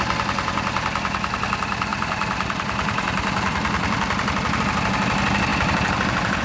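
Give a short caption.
Yanmar TF85 single-cylinder diesel engine of a two-wheel hand tractor running steadily while the tractor works through paddy mud.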